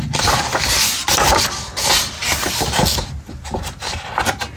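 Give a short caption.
Paper pages of a colouring book being turned and slid by hand: a series of brief rustles with a few sharper page flicks.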